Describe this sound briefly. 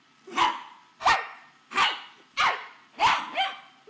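Corgi puppy play-barking.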